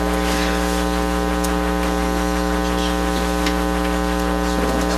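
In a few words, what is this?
mains hum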